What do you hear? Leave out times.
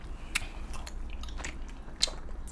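People chewing and biting tteokbokki rice cakes and noodles, with many small clicks throughout, over a steady low hum.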